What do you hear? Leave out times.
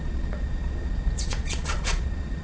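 Small sounds of a sheltie puppy shifting at its bed.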